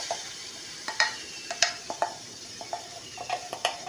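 Semolina pancake batter sizzling in ghee on a hot pan, a steady high hiss. A metal spoon clinks and scrapes against a steel bowl several times as the batter is scraped out onto the pan.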